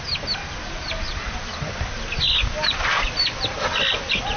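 Young chickens peeping: many short, faint, high chirps that fall in pitch, repeated irregularly, with a few soft knocks around the middle.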